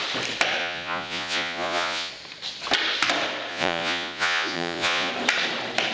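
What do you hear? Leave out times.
Skateboard wheels rolling over a concrete floor, with frequent sharp clacks and thuds as the board's deck and tail hit the concrete during trick attempts.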